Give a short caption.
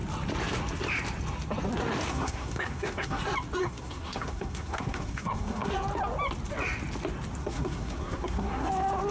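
Chickens clucking and giving short soft calls now and then while they feed, over frequent sharp taps of beaks pecking at food in a tray.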